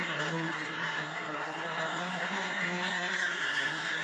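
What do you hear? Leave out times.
A car's engine held at high revs, its pitch wavering slightly, while the tires squeal and skid continuously as the car spins donuts on concrete under a low roadway deck.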